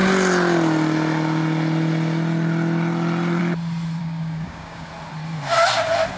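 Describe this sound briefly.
Small hatchback rally cars, among them a Honda Civic and a Škoda Felicia, driven flat out one after another: high-revving engines passing, their pitch rising and falling with gear changes.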